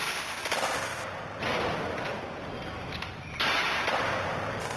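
Skateboard wheels rolling with a steady rough noise over a wooden skatepark surface, broken by a few sharp board hits from ollie pops and landings, about two seconds apart.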